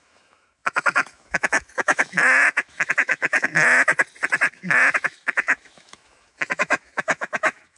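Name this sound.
duck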